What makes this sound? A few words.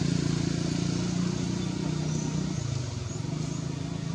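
vehicle engine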